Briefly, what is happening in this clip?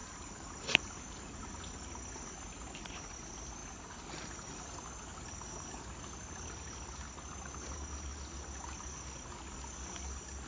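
Forest insects chirping steadily and high-pitched, one pulsing in a regular repeating beat over a continuous trill.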